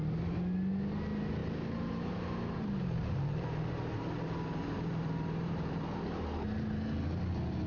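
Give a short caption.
Mega mud truck's engine at high revs, held steady.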